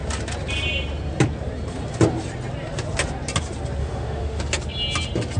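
Street traffic rumbling steadily, with scattered sharp clicks and two brief high-pitched tones, one about a second in and one near the end.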